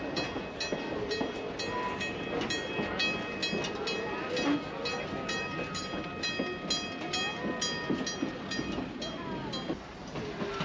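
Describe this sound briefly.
Passenger train rolling along.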